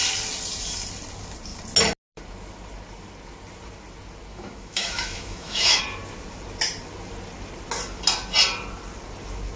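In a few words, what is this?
spoon and pot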